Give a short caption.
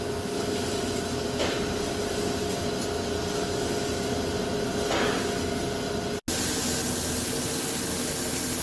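CNC vertical turning lathe turning a large metal ring forging: a steady machining noise with the hiss of coolant spray and a low steady hum, broken by three sharp clicks.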